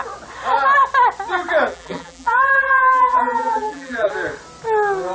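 A long drawn-out cry, held for about a second and a half and sliding slowly down in pitch, about two and a half seconds in, then a shorter falling cry, amid talk.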